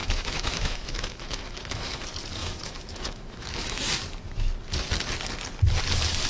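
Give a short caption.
Plastic zip bag crinkling and rustling as crushed Oreo cookies are shaken out of it into a cup.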